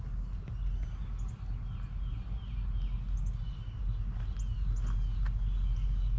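Songbirds singing: a run of short, falling chirps repeated over and over, over a steady low rumble.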